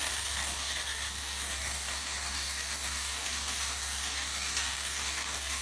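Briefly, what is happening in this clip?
Corded electric drill with a paddle mixer running steadily, stirring grey slurry in a plastic bucket, a continuous motor whine.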